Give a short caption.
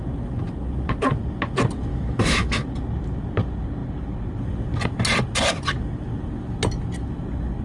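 Kitchen knife cutting a block of soft tofu into cubes on a wood-fibre composite cutting board: irregular sharp knocks of the blade meeting the board.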